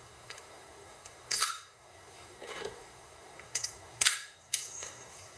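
Handling noise from a Honda CT110 cylinder head on a workbench: a few sharp knocks and scrapes as the head is picked up and turned over. There is one loud knock about one and a half seconds in and two more close together past the middle, with lighter clicks between.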